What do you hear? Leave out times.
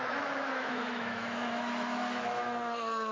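Rally car engine idling steadily.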